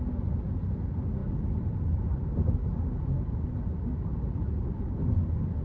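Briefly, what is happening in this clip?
Steady low rumbling noise.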